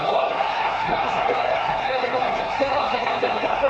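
Football match broadcast played through computer speakers: a male commentator talking steadily over stadium crowd noise.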